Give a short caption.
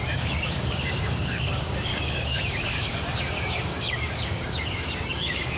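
Small birds chirping and singing in quick, overlapping short notes, with a steady low rumble underneath.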